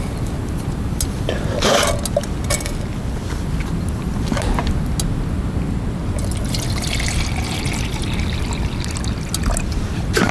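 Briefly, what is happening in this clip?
Liquid dripping and trickling among scattered sharp clicks and knocks.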